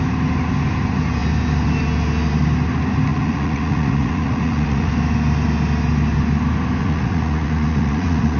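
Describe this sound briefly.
JCB 205 tracked excavator's diesel engine running steadily under load as the machine creeps forward onto a flatbed truck.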